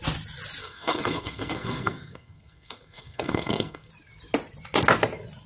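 Vertical blind slats rustling and clattering as they are pushed aside, then two sharper clacks from the patio door being opened, the louder one near the end.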